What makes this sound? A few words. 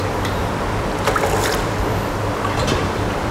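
pouring water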